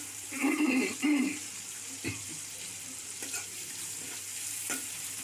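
Sliced onions and green chillies sizzling in hot oil in a steel karahi, stirred with a metal spoon that scrapes along the pan. A louder scrape comes about a second in, and the spoon knocks against the pan twice, a little after 2 s and at about 5 s.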